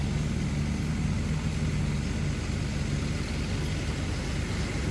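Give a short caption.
Engines of small dump trucks running steadily as the loaded trucks drive off. Later a Caterpillar E120B excavator's engine runs under load while it digs.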